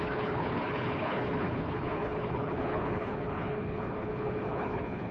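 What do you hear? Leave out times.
Boeing 787 twin jet engines (GE GEnx) at takeoff thrust during the takeoff roll, liftoff and climb-out: a steady jet roar with several constant whining tones.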